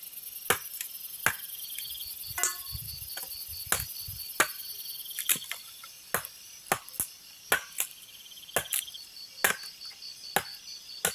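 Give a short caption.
Wood being chopped.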